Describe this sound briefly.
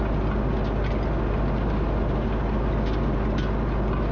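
Tractor engine running steadily under load as it pulls a Samco corn planter laying plastic mulch, with scattered light clicks and knocks from the planter.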